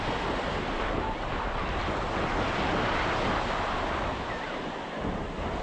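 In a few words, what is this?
ocean waves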